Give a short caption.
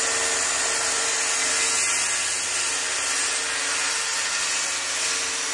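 DeWalt FlexVolt 60V brushless cordless circular saw spinning up with a quick rising whine, running steadily as the blade cuts through a wooden board.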